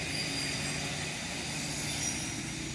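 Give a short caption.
Stadler FLIRT diesel-electric train accelerating away from a station: a rising whine as it gathers speed.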